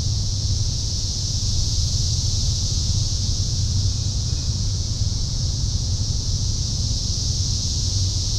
Soundscapes > Nature
Mid-afternoon Cicadas, Bernheim Forest, Shepherdsville, Kentucky.